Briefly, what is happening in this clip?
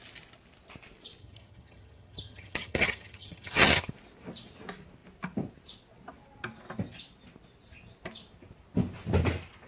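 Kittens scuffling and pattering about on a concrete floor, with scattered light knocks and rustles.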